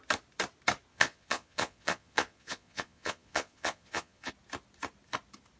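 A tarot deck being shuffled by hand, each pass of cards from hand to hand giving a short crisp slap in a steady rhythm of about three or four a second.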